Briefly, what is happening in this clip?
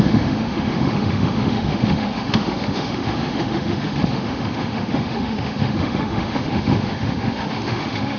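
Motorboat engine idling, a steady drone, with a few light knocks now and then.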